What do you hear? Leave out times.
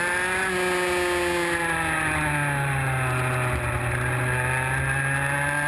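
IAME X30 125cc two-stroke kart engine heard onboard.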